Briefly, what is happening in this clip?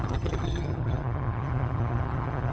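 Steady rush of wind on the microphone and tyre noise from a bicycle ridden at speed.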